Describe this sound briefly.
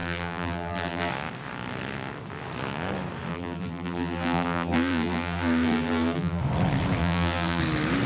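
Several motocross dirt bike engines racing, revving up and backing off as the riders work around the dirt track, the pitch rising and falling again and again.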